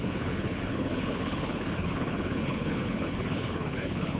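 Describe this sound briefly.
Helicopter rotor and turbine engines running loud with a steady low thrum while it comes in to land.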